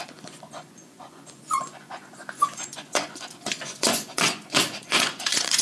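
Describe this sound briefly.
A dog panting.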